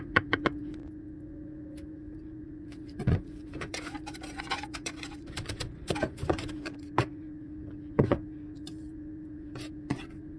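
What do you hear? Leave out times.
Chef's knife slicing a peeled avocado on a wooden cutting board: sharp taps of the blade hitting the board.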